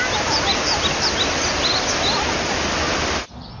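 Waterfall rushing in a loud, steady wash of falling water, with faint high chirps over it. It cuts off abruptly shortly before the end.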